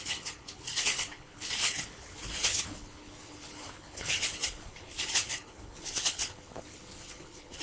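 Kitchen knife slicing through a bunch of fresh parsley held in the hand, crisp cuts about once a second, with a short lull about two and a half seconds in.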